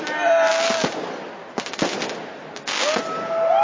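Fireworks going off: sharp bangs about once a second, with whistling tones over them that rise in and hold near the end.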